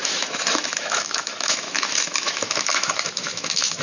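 Baseball card pack wrapper crinkling and tearing in irregular crackles as fingers pick and pull at it, working a wrapper that won't rip open cleanly.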